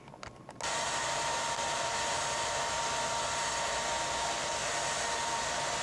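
A second of quiet room tone, then an abrupt, steady hiss-like noise with a faint high tone running through it.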